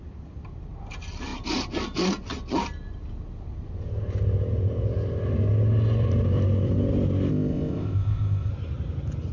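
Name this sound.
hand saw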